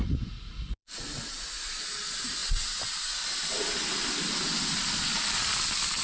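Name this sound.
cooking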